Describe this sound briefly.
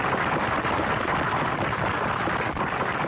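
Large crowd applauding.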